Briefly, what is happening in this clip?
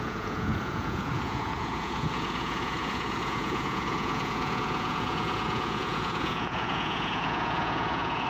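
Diesel engine of a Caterpillar 140H motor grader running steadily as the grader works, its blade spreading gravel.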